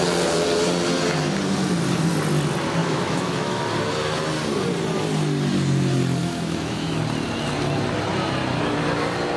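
Several speedway motorcycles racing, their single-cylinder methanol-fuelled engines running hard and rising and falling in pitch as the riders go through the bends.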